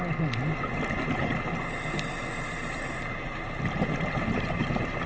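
Scuba diver breathing through a regulator, heard underwater over a steady faint hum: an inhale hisses through the demand valve about two seconds in, then exhaled bubbles rumble near the end.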